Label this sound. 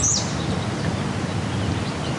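bird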